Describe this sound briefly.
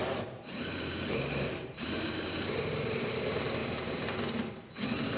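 Cordless drill boring a hole into the boat's aluminum deck. It runs in several bursts with short pauses.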